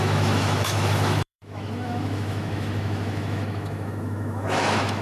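Carp grilling on a bamboo skewer over charcoal: sizzling, with a few sharp crackling pops. After a brief break about one and a half seconds in, there is quieter outdoor background noise over a steady low hum, and a swelling whoosh near the end.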